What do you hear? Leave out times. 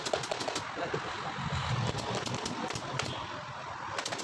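Pneumatic upholstery staple gun firing staples in rapid runs into a sofa's wooden frame.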